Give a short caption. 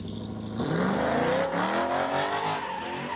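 Powerful car engines revving hard during donuts and a burnout, the engine pitch sweeping up and down over and over, with tyres squealing against the asphalt.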